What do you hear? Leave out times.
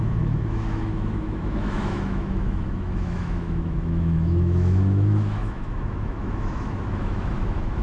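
Chevrolet Camaro engine running under way.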